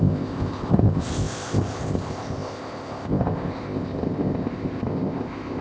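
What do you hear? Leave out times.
East Midlands Railway Class 170 Turbostar diesel multiple unit rolling past along the platform: the underfloor diesel engines run with a steady low rumble and hum, and irregular knocks come from the wheels and running gear.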